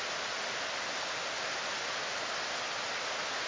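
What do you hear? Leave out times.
Heavy rain falling steadily: a dense, even hiss with no single drops or gaps standing out.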